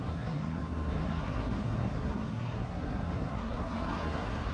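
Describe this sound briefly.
Road traffic: a steady rumble of vehicle engines running, with low engine hums that shift in pitch as vehicles move.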